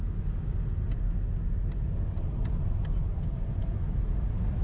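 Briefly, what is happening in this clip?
Car driving at low speed: a steady low rumble of engine and road noise heard from inside the cabin.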